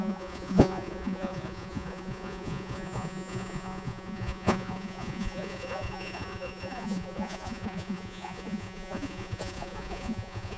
berlin, bürknerstraße: fassadenarbeiten - the city, the country & me: facade works
arbeiter auf gerüst hören radio
workers on scaffold listen to the radio
the city, the country & me: april 7, 2009
Berlin, Germany, 14 April